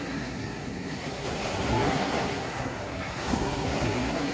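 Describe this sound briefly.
Small ocean surf breaking and washing up a sandy beach, a steady noisy wash that swells and fades with each wave.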